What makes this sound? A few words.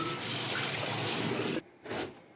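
knife chopping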